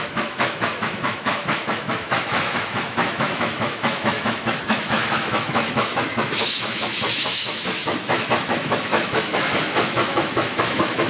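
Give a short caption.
Edison steam locomotive running, a quick steady beat throughout.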